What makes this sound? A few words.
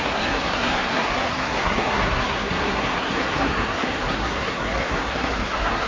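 stream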